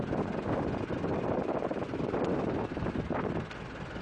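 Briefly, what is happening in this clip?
Small fishing boat's engine running steadily, with scattered knocks and rattles as lobster pots are handled on deck.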